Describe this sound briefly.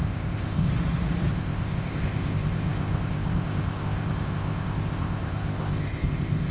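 Steady low outdoor rumble throughout, like distant traffic or wind on the microphone.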